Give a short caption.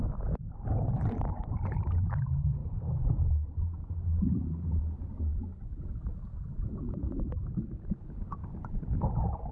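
Muffled, continuous low rumble of water moving against an underwater camera's housing as a snorkeller swims.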